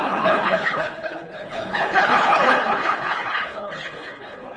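Audience laughing after a joke's punchline. The laughter builds and then fades away about four seconds in.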